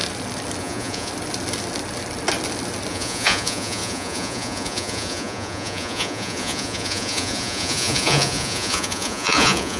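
Utensils knocking against cookware: a few soft clicks over a faint steady hum, then three sharp knocks near the end.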